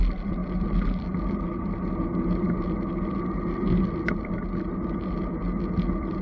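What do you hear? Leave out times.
Magnum Premium e-bike riding along a paved road: a steady electric motor hum over tyre and wind noise.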